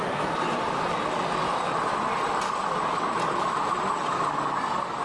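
Model diesel train running along layout track past the camera: a steady running noise that swells from about one and a half seconds in as the locomotive comes closest, over an exhibition hall's background hubbub.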